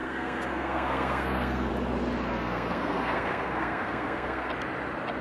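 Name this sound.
goose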